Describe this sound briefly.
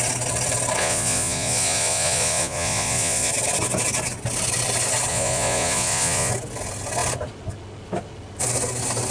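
A brush scrubbing the solder side of a television's circuit board with isopropyl alcohol: a hissy rubbing of bristles on the board, in long stretches broken by several short silences.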